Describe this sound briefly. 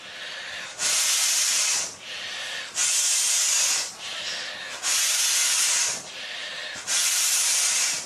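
Large inflatable beach ball being blown up by mouth.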